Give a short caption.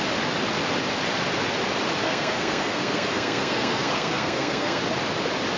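Wide, low river waterfall: white water pouring over a rocky ledge, a loud, steady rushing of water.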